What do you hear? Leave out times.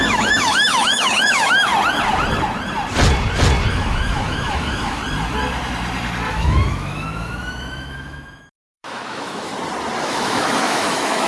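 Police car siren on a BMW 330d patrol car: it winds up in one rising wail.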